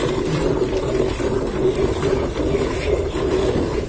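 Hand milking a cow into a steel bucket: jets of milk squirting into the pail in a steady rhythm, about two squirts a second as the hands alternate, with a brief pause near the end.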